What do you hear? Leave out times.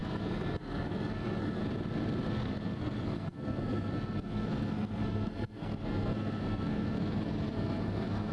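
Helicopter cabin noise: the engine and rotor running loudly and steadily, with a steady high whine over a deep hum, as the helicopter comes in to land.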